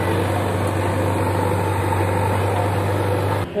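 Diesel engine of a JCB backhoe loader running steadily with a low hum, under a haze of site noise; it cuts off sharply near the end.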